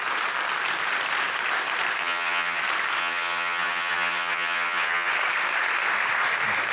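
Audience applauding, growing a little louder about four and a half seconds in.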